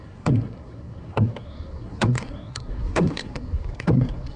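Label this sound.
wedge hammering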